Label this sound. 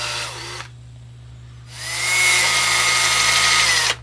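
power drill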